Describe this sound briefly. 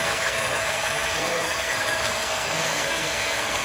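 Radio-controlled scale John Deere excavator's motor and hydraulic pump whining steadily as it works its arm, a high whine made of several held tones.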